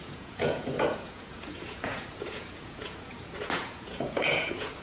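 A chocolate candy bar and its wrapper being handled and unwrapped on a ceramic plate: a handful of short taps and crinkles, the sharpest about three and a half seconds in.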